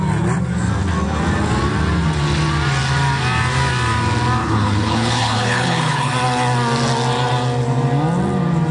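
Several wreck-racing cars' engines revving hard together as the cars slide through a dirt corner, their engine notes overlapping and rising and falling.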